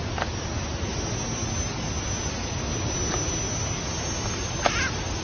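Insects trilling in a steady, high-pitched buzz, with a short sharp click about four and a half seconds in.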